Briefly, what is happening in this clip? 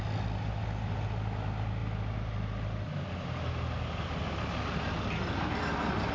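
A motor vehicle's engine running steadily over a rushing noise.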